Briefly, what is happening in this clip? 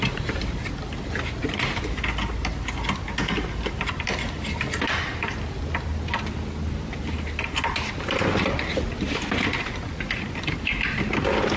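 Scattered plastic clicks, taps and rustling as a car's dashboard trim panel is handled and worked into place in the dash, with a few sharper clicks among them.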